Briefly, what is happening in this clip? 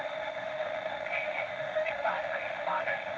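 Tinny, narrow-band radio voices chattering for the first part.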